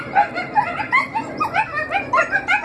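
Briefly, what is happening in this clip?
A group of coyotes howling and yipping together in a chorus: many wavering calls that rise and fall and overlap, with longer howls in the first part giving way to quicker, choppier yips.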